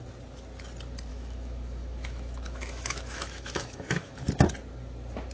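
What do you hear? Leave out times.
Plastic zip-top freezer bag crinkling and rustling as it is handled and filled with shaved ice, with irregular small clicks and scrapes.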